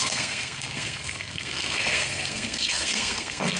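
Pork pieces sizzling in a metal pot as they sweat in their own juices and are stirred, with a steady hiss and a few sharp clicks.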